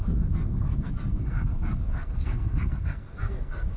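Cocker and springer spaniels panting rapidly on their leads, about four breaths a second, over a heavy low rumble of wind on the microphone.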